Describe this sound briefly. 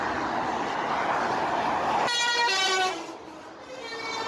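Truck air horn sounding over motorway traffic noise.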